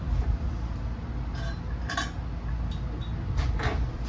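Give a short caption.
Steel wire cup brush in a drill press working the rusty sheet-steel pan: scattered short metallic scrapes and clinks.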